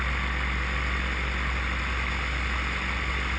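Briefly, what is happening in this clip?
Paramotor engine and propeller running at a steady cruising throttle in flight, mixed with wind rushing over the camera.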